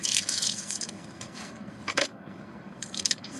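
Paper rustling and crinkling in short bursts as a paper takeout bag and a paper slip are handled, with a single sharp click about two seconds in.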